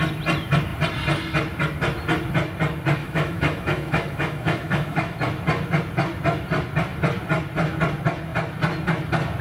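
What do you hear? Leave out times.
Narrow-gauge steam locomotive working a train.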